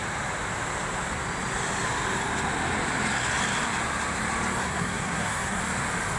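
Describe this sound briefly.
Steady road traffic noise.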